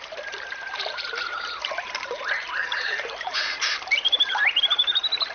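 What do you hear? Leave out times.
Small songbirds singing in quick phrases: fast trills and chattering runs, with sharp whistles that sweep up or down, over a steady hiss of running water.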